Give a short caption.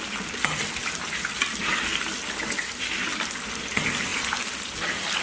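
Starch-coated eggplant pieces deep-frying in hot oil in a large iron wok, a steady crackling sizzle. A metal slotted skimmer stirs them, with a few light taps against the wok.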